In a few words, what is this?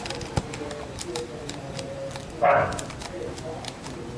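kitten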